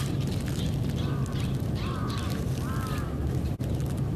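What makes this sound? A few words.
bird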